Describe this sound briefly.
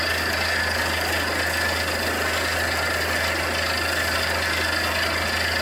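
Truck-mounted borewell drilling rig running at a loud, steady drone, with a constant low hum and a hiss of water and air spraying out of the borehole casing.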